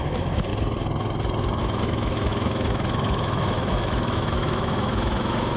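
Coleman CT200U-EX mini bike's 196cc single-cylinder four-stroke engine running steadily while the bike is ridden along a rough dirt trail.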